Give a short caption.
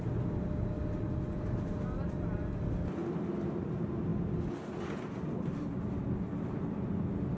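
Cabin noise inside a moving bus.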